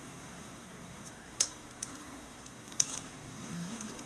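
Small sharp plastic clicks from handling the headphones' cheap plastic headband parts: two distinct clicks about a second and a half apart, with fainter ticks between.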